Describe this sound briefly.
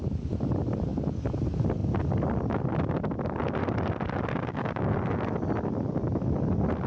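Wind buffeting the microphone: a loud, steady low rumble with constant crackling gusts.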